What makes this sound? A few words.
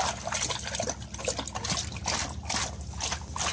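dog drinking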